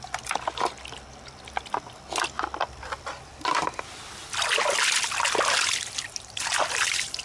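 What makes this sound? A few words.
water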